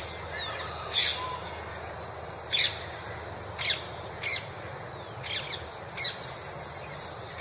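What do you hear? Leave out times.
Farmyard ambience.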